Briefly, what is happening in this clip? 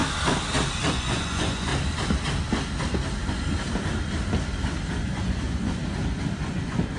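South Eastern and Chatham Railway O1 class steam locomotive and its train running past.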